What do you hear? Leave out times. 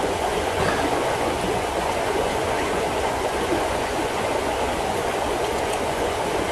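Steady rushing of a trout stream's flowing water.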